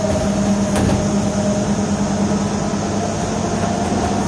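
Bus engine drone and road noise heard from inside the cabin, a steady hum with one sharp click about a second in.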